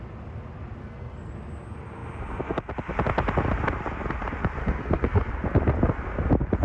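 Jet engines of a landing jet on approach, a steady rumble that grows louder about two and a half seconds in as the plane nears. Gusts of wind buffet the microphone over it.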